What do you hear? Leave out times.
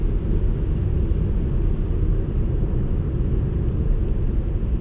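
Cabin sound of a 2016 VW Passat B8 with a tuned 2.0 TSI turbocharged four-cylinder and aftermarket intake, cruising on the road: a steady low rumble of engine and tyres.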